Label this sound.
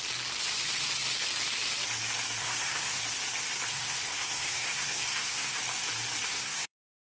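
waterfall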